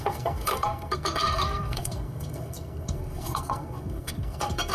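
Steel parking brake shoe and its return spring clinking and clicking as the shoe is levered down into its slot on the brake backing plate. A few sharp clinks with brief metallic ringing come in the first two seconds, and lighter clicks follow later.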